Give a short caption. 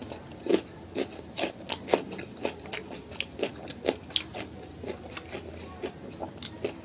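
A person chewing and biting gobhi paratha dipped in curd, close to the microphone.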